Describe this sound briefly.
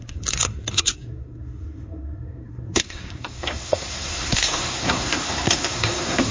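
Henry Golden Boy lever-action .22 rimfire rifle firing through a brass-tubed GSL Tomcat suppressor.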